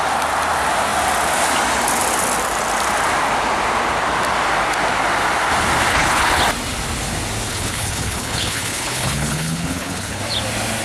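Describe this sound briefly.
Cars driving slowly past on a street with their engines running.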